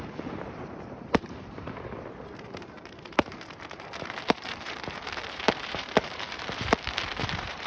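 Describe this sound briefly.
Aerial fireworks going off.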